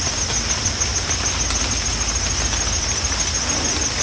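Steady chorus of insects in the woods, a continuous high-pitched drone with a fast pulse to it, over a low rumble.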